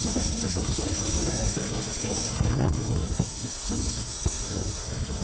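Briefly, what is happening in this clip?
Align T-Rex 450 Pro electric RC helicopter flying aerobatic 3D manoeuvres: a high motor-and-rotor whine that shifts a little as it moves. Strong wind rumbles on the microphone.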